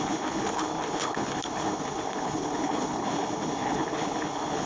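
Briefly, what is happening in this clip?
Top-loading washing machine agitating its load, water churning and sloshing steadily in the tub.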